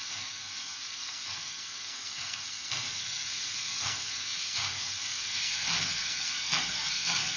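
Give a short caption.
Small steam locomotive hissing steam as it works along the track.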